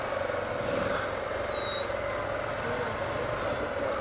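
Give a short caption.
Motorcycle engine running at low speed in slow, congested city traffic.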